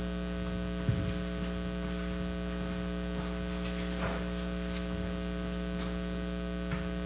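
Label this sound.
mains hum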